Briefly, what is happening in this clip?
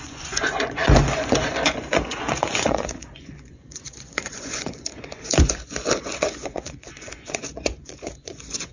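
Packaging of a Japanese Pokémon booster box being torn open and crinkled by hand, with irregular rustling and several sharp snaps as the wrapping and cardboard lid are worked open.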